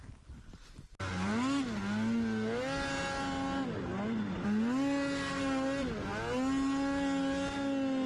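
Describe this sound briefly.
Polaris two-stroke snowmobile engine being throttled hard.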